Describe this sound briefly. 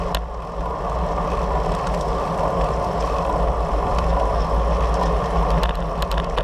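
Steady wind rush and rumble on the microphone of a bicycle-mounted camera riding at race speed, mixed with tyre noise on rough pavement and many small rattling clicks from road vibration.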